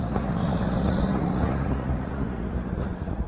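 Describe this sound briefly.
A motor vehicle passing on the highway.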